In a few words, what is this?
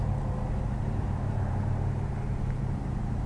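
motor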